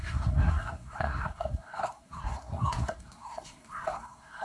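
Farmyard poultry giving a quick string of short soft calls, about three a second, with a low rumble underneath in the first two seconds.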